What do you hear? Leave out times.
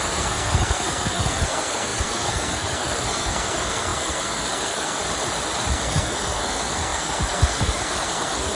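Small waterfall cascading over rocks into a shallow pool: a steady rush and splash of falling water, with a few brief low thumps.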